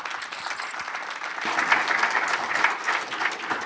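A small audience applauding a speaker's introduction, the clapping filling out about halfway through.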